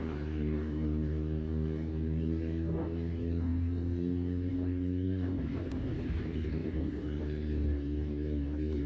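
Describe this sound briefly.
Kawasaki Z750's inline-four engine running through an Akrapovic exhaust with the dB killer removed, loud, while the motorcycle is ridden through town. The engine note rises and falls over and over as the rider accelerates, shifts and rolls off.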